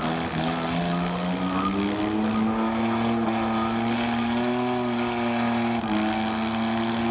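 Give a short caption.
Demolition derby car's engine revving hard and held at high revs.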